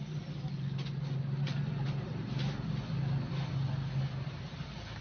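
Dry leaves rustling and crackling as they are scooped up by hand, with a few sharp snaps. A steady low engine-like hum runs underneath.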